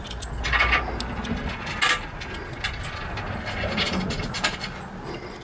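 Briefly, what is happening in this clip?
Small metal parts of a vise stop clicking and clinking together as they are fitted by hand: a scatter of light, irregular clicks and taps.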